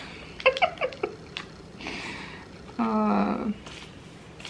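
A woman's short closed-mouth 'mmm' hum held at one pitch for under a second about three seconds in, with faint mouth clicks and a soft rustle before it.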